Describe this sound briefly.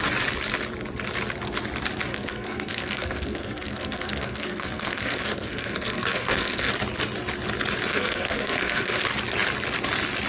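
Thin plastic packaging crinkling continuously as hands open a courier mailer and turn over a clear poly bag of disposable face masks.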